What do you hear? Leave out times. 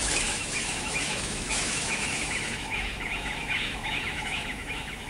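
Woodland birds chirping and calling in a busy chorus, with a high hiss that swells and fades several times.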